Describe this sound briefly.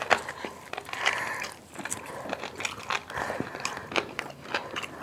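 Close-miked eating of fried chicken: the crisp coating bitten and pulled apart by hand and the meat chewed, heard as irregular crunches and clicks throughout.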